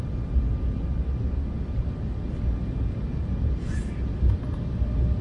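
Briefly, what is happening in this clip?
Steady low rumble of engine and airflow noise inside the cabin of an Embraer jet airliner on final approach, with a faint steady whine over it.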